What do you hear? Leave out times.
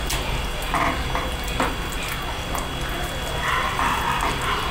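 Spatula stirring thick chicken gizzard stew in a frying pan: faint, soft scraping and squelching, with a few light clicks of the utensil against the pan.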